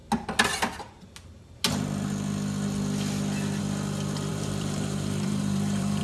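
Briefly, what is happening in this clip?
After some clicks and knocks as the portafilter is locked in and a cup set down.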